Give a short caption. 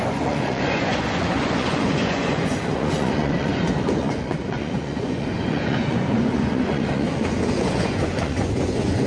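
CSX freight cars rolling past at close range: a steady, loud rumble of steel wheels on the rails, with repeated clatter from the wheels and trucks.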